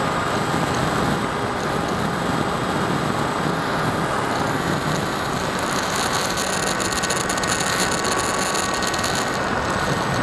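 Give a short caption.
Electric motor and propeller of a small foam RC plane running in flight, heard from its onboard camera along with the rush of air. A steady hum with a thin whine whose pitch shifts a little now and then as the throttle changes.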